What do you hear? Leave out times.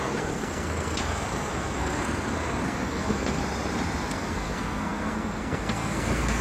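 Road traffic: a steady noise of vehicles passing on the street.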